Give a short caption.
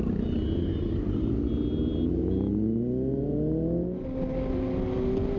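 Sport motorcycle engine pulling away and accelerating up through the gears, its pitch climbing in repeated rises.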